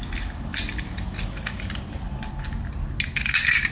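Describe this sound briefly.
Scattered small clicks and light knocks from a die-cast metal toy jet car handled and turned over in gloved hands, its hinged wings and wheels moving.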